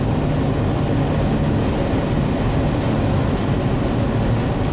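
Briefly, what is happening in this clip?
Steady cabin noise of a 2003 Acura MDX cruising at highway speed: tyre and road noise with a low hum.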